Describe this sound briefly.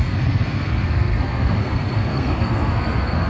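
Suburban train running, a steady low rumble.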